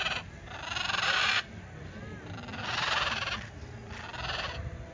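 Blue-and-yellow macaw giving harsh squawks, four in a row, the second the loudest and cut off sharply.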